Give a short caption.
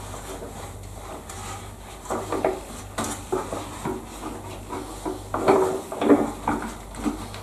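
Handling of the plastic parts of Numatic Henry and Hetty vacuum cleaners: irregular knocks, clunks and rubbing as the heads and tubs are lifted, turned over and set down.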